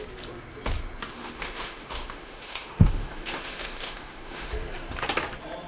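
Trading cards and pack wrappers being handled: light clicks and rustles as cards are flipped through, with one dull thump about two and a half seconds in.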